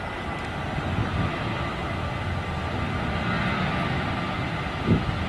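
Boeing 737-800's twin CFM56-7B turbofan engines at takeoff power during the takeoff roll: a steady low rumble with a faint whine, growing slowly louder.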